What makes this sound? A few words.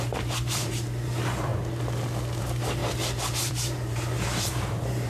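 gym chalk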